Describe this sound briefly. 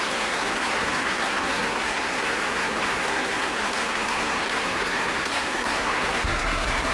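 Large concert-hall audience applauding, a dense, even clapping that holds steady throughout.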